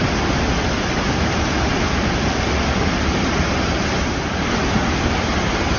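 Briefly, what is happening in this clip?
Waterfall rushing, a steady even noise across all pitches with no pauses or separate splashes.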